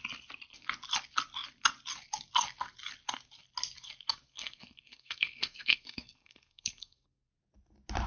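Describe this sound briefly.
Close-miked chewing of malatang, with wet, crunchy clicks in dense runs broken by brief pauses.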